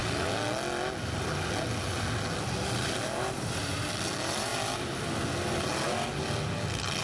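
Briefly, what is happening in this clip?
Several demolition-derby pickup trucks' engines revving up and down over one another, with now and then a sharp bang as trucks collide.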